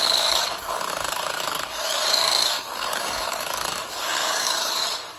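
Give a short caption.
Small battery-powered toy remote-control car running on a hard floor with the rubber stripped from its rear wheels: its motor and gears whirr and the bare wheels tick against the floor.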